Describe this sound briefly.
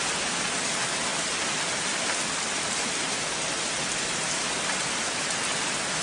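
Steady rainfall, a dense even hiss of raindrops striking surfaces.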